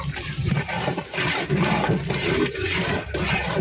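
A large pot of mutton gravy for biryani boiling hard: steady, churning bubbling with no clear pauses.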